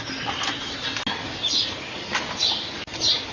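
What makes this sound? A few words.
bird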